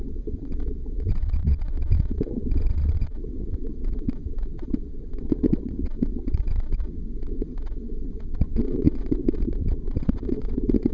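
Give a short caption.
Water moving against an underwater camera's housing: a continuous muffled low rumble that swells and fades unevenly.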